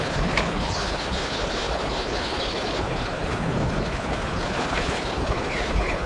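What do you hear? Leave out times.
Steady hiss of rain on a river.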